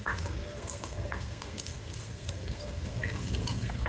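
A chow chow gnawing a piece of raw carrot held between its paws, heard as faint, irregular crunching clicks.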